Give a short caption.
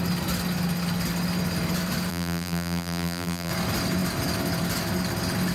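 1909 Lorraine-Dietrich racing car's engine idling steadily, a loud, even low beat with a constant hum.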